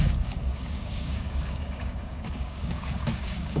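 A full five-gallon plastic water jug set down in a car with a heavy thump, followed by a steady low rumble and a couple of faint knocks near the end.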